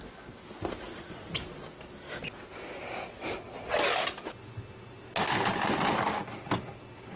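Plastic handling noises in a small room: a CD case scraped out of a tightly packed shelf about halfway through, then a quick run of sharp plastic clicks and rattles as the case is handled. Near the end comes a click from a VCR's front-panel button being pressed.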